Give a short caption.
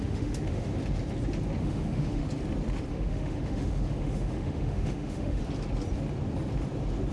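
Steady low rumble inside the cabin of an Airbus A320 rolling on the ground after landing.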